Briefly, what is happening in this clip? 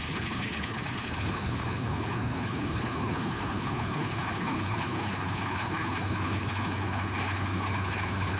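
New Holland combine harvester running steadily as it cuts wheat: diesel engine and threshing machinery humming, getting a little louder as it comes closer.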